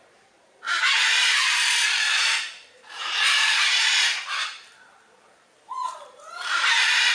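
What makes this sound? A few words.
macaw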